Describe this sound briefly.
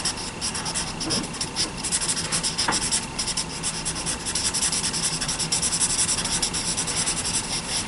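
Felt-tip marker scratching across paper in many quick short strokes, inking vertical lines and filling a row of trees in solid black.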